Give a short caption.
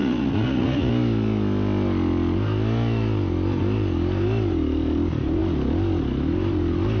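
Dirt bike engine running under the rider, its revs rising and falling with the throttle.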